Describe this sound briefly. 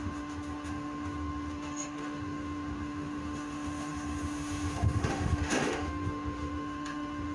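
A steady mechanical hum with a fixed pitch runs throughout.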